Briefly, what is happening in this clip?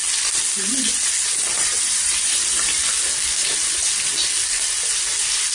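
Pork and bacon sizzling on a tabletop electric grill plate: a steady hiss with scattered small clicks.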